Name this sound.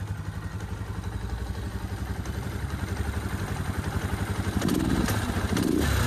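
motorcycle engine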